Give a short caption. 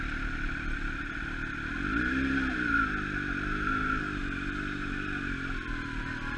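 Sport motorcycle engine running at low speed.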